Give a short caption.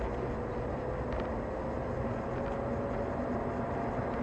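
Car driving and gathering speed, heard from inside the cabin: steady road and engine noise with a faint whine that rises slowly in pitch as the car speeds up.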